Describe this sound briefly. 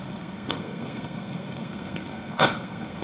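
Cardboard jigsaw puzzle pieces being handled and set down on a wooden tabletop.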